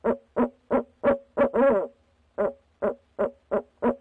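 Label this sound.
barred owl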